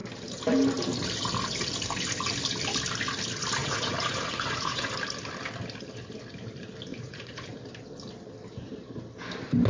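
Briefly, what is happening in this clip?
Kitchen tap running into a bowl of split fava beans in a steel sink while a hand swishes and rubs them clean in the water.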